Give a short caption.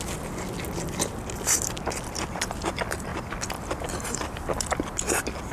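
Close-miked chewing of a mouthful of pizza.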